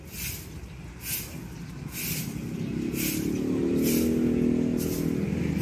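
A motor vehicle's engine passing, growing louder to a peak around the middle and then easing slightly. Short swishing sounds recur about once a second.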